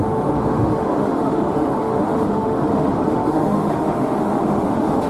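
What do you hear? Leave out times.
Steady, loud mechanical noise of wood-briquetting plant machinery running, without breaks or a clear beat.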